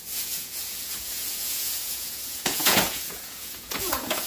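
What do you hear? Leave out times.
Light rustling and scattered soft knocks of moving around a small room: footsteps, handling of a plastic toy and the brushing of curtains.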